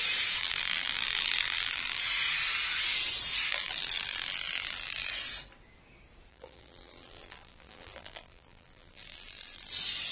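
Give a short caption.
Hiss of plasterboard adhesive foam spraying from an aerosol can through a foam gun as beads are laid on the board.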